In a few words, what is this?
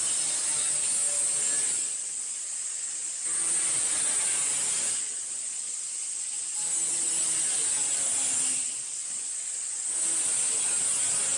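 angle grinder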